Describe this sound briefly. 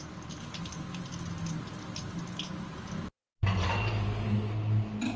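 Hot cooking oil in a wok sizzling with fine, irregular crackles.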